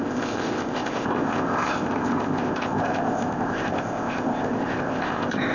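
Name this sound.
hatchet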